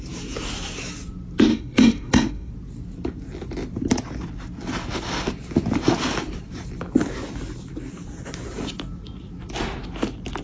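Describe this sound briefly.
Hands handling a new Air Jordan 4 sneaker: soft rustling and scraping, with sharp clicks and taps.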